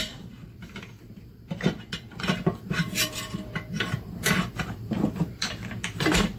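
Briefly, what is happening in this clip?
Irregular metallic clicks, knocks and scraping as the master cylinder parts of a UFP A-60 surge brake actuator are worked by hand into its steel housing, the parts refusing to seat. A few sharper knocks stand out, and a faint steady low hum runs underneath.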